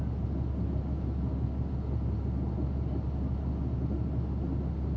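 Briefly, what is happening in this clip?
Caterpillar C13 ACERT diesel engine of a 2009 NABI 40-foot transit bus heard from on board, running at a steady speed with a deep, even hum. A few faint clicks and rattles sound now and then.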